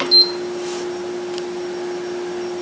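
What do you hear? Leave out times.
Push-button click of a Go Power remote on/off switch as the inverter is switched back on.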